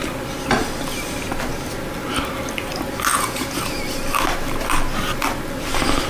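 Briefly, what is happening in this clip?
A man biting and chewing breaded fried chicken close to the microphone.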